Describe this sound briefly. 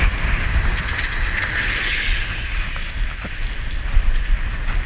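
Bicycle ride on a wet, broken road heard through an action camera's microphone.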